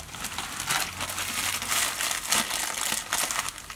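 Clear plastic bag of dubbing crinkling as it is handled, a dense run of small crackles.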